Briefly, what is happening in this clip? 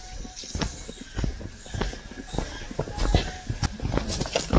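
Hiking footsteps on a forest trail: boots crunching on leaf litter, twigs and loose stones in an irregular walking rhythm.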